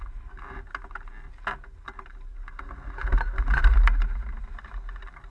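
Wind buffeting the microphone of a small action camera mounted on a hang glider, with a stronger gust about three seconds in. Scattered light clicks and knocks come from the glider being handled.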